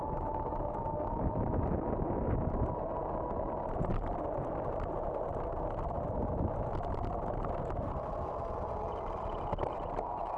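Riding noise of a bicycle on asphalt: a steady rumble and rattle of the bike and its camera mount over the road, with occasional sharp knocks at cracks and bumps. It eases off a little near the end.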